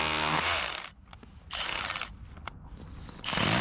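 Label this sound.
motor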